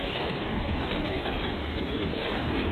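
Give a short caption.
Model freight train rolling past on its track.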